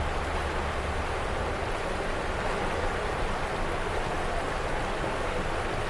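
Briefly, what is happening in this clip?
The Animas River rushing over rocks and shallow rapids, a steady wash of water.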